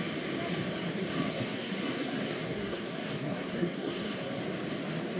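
Steady running noise heard from inside a Westinghouse-Amrail R68 subway car: wheels on rail and the car's motors, an even rumble with no pauses.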